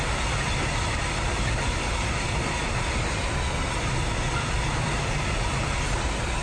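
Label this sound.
freight train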